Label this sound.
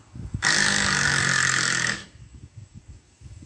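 power drill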